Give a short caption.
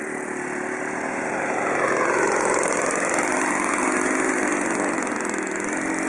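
ASP 91 four-stroke glow engine of a radio-controlled P-47 Thunderbolt model running at low throttle as the plane taxis after landing.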